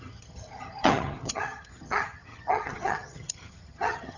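A dog barking in a run of short barks about half a second apart, starting about a second in. A sharp snip of scissors cutting a chilli stem comes about a second in.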